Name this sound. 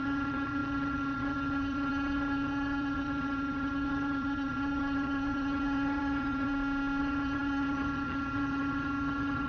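car horn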